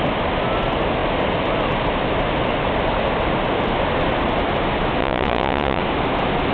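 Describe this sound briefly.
Zongo Falls, a large waterfall dropping about 65 m onto rocks, rushing with a steady, dense roar of falling water.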